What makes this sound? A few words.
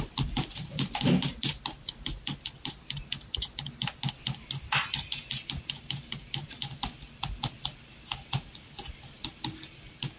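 clicking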